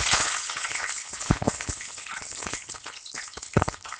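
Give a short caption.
Whole spices (cinnamon stick, star anise and small pods) frying in hot oil in an aluminium wok: a steady sizzle with scattered sharp pops.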